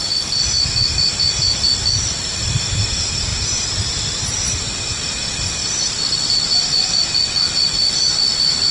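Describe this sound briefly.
Insects trilling: several overlapping high, rapidly pulsing calls that come and go in long trains.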